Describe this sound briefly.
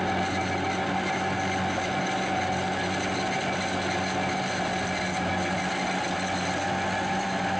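Compact hillside tractor's engine running steadily while it pulls a rotary haymaking implement, with a steady whine over the hum.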